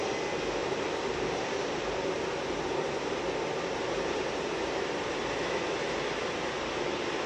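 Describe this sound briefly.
Hydraulic two-roller rolling machine running steadily, its rolls turning a metal sheet, with an even mechanical hum.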